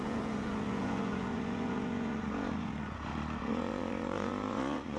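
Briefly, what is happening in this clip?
Honda CRF450R's single-cylinder four-stroke engine under hard riding, its pitch climbing and dropping again and again as the throttle is opened and closed.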